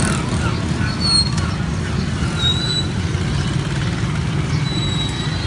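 Steady low rumble of street traffic, with a few brief faint high-pitched squeaks.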